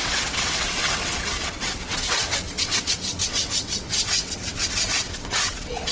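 Dry rice grains pouring out of a cardboard Uncle Ben's rice box into a pot of sauce. From about one and a half seconds in, the box is shaken in a quick, uneven run of scratchy rattles, with a few louder knocks.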